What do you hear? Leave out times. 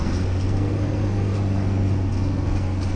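Motorhome's engine and road noise heard from inside the cab while driving: a steady low drone whose pitch steps up and down as the vehicle slows and speeds up.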